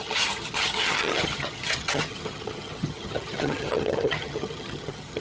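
Rustling and handling noises of a fabric sneaker being pulled onto a foot, with a couple of sharp clicks about one and a half seconds in, then quieter rustling.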